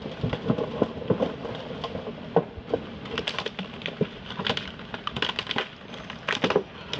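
Car lying on its side being dragged by a tow truck's winch cable: irregular crunching, cracking and clinking as the body scrapes along the ground. The noise gets busier partway through and stops shortly before the end.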